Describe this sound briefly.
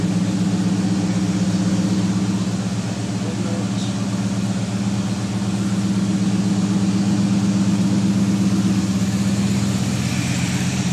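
1996 Ford Bronco's engine idling steadily, a low hum that shifts slightly in pitch a few times.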